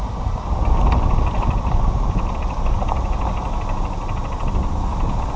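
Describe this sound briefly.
Golf cart driving over a gravel road: a continuous rumble with rattling and creaking from the cart's body.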